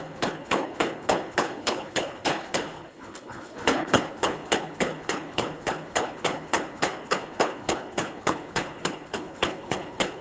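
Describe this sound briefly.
Power hammer striking a red-hot steel bar in a tong-forging jig.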